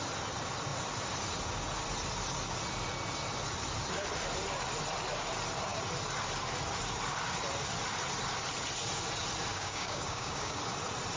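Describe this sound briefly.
Steady low rumble of vehicle engines running.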